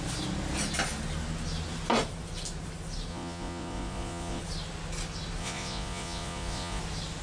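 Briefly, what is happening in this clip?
Aviation tin snips cutting thin sheet metal.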